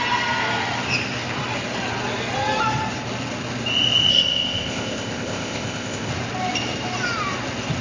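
Indoor gym crowd noise during a volleyball match: players and spectators calling out and chattering, with a steady low hum. A single short blast of a referee's whistle sounds about three and a half seconds in, signalling the next serve.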